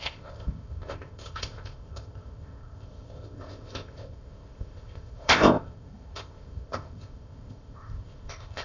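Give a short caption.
Scattered light clicks and taps of a car's front fender panel being handled and seated against the body.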